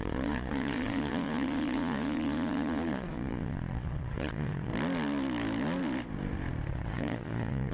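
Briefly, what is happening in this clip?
Motocross bike engine ridden hard, revving up and falling back again and again through the gears and corners.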